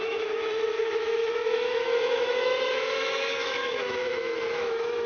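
Several mini sprint race car engines running at high revs together. They make a steady, high engine note that rises slowly, then partly drops away about three and a half seconds in.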